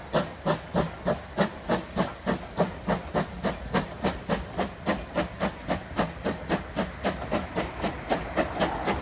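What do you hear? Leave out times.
LMS Ivatt Class 2 2-6-0 steam locomotive 46521 working a passenger train away, its exhaust beats quickening and fading as it pulls off. The rumble and clickety-clack of its coaches rolling past follow.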